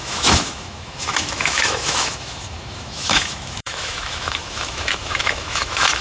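Tent gear being handled: a nylon stuff sack holding tent poles is rubbed and rustled, with a few sharp knocks in the first half and a run of softer rustling and small clicks later on.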